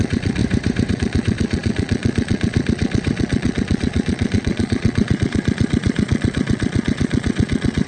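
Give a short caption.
Diesel engine of an irrigation water pump running steadily at a constant speed, with a rapid, even beat.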